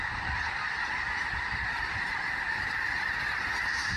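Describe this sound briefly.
A huge flock of snow geese calling all at once, a dense, unbroken din of high-pitched honks as the birds wheel over the field.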